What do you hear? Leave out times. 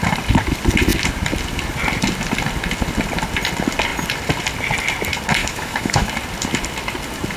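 Underwater reef crackle: a steady stream of irregular clicks and pops, with a few louder sharp clicks scattered through, heard from a camera in its waterproof housing on the seabed.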